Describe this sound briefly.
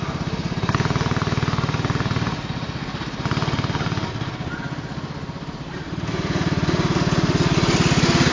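Go kart's 301cc single-cylinder four-stroke engine running as the kart is driven.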